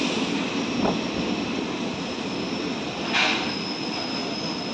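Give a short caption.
Passenger train coach heard from its open doorway, running slowly along a station platform: a steady rumble and clatter of wheels on rail.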